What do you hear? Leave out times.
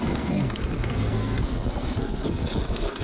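A car driving in city traffic.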